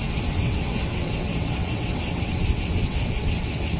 #WLD2016
soundnotes: Sound of human activity more distant - "world slipping away", soundscape more varied, dogs bark in small farm, wind picks up made audible in re-forested area, distant human activity of hammer-like sound in marked Military area - once a fort, now a prison, Motacilla cinerea call, Cistocola juncidis call, reforested old quarries have an effect on the sound